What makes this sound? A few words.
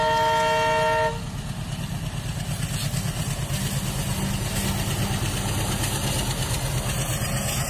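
diesel train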